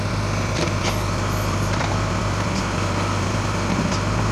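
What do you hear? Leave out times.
Backhoe loader's diesel engine running steadily.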